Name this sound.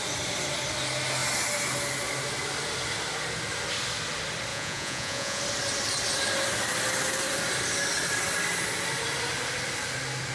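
go-kart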